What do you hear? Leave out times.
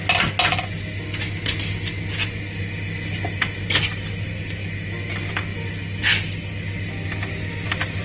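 Raw chicken wings being set down one by one in a roasting pan: a few sharp knocks and soft handling sounds.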